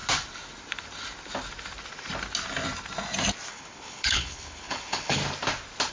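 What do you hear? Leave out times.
A hammer tapping thin 25-gauge sheet steel clamped in a bench vise, bending the fold over the jaws: irregular sharp metallic taps, some loud.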